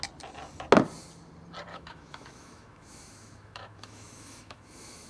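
Small clicks and taps of a stripped wire and butt connector being handled, with one louder knock about half a second in, and breathing close to a clip-on microphone.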